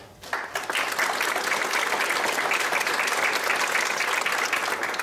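Audience applauding, starting about half a second in and stopping just before the end.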